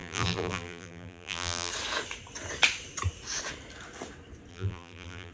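Close eating sounds of several people at a seafood boil: chewing and biting, with scattered small clicks and crunches as shellfish is peeled by hand, and a short rustle about one and a half seconds in.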